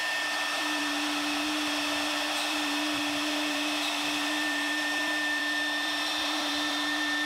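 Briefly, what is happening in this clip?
Wood CNC router's spindle running while its bit cuts a shape into a wooden board: a steady high whine over a continuous rushing hiss.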